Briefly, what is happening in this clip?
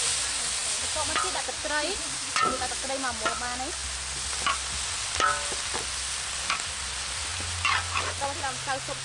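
Metal spatula stirring and tossing corn kernels in a large wok, scraping the metal again and again with short squeaky scrapes, over a steady sizzle of frying.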